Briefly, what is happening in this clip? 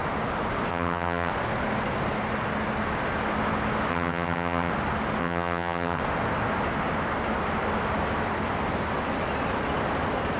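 A heavy truck engine running steadily amid road traffic noise.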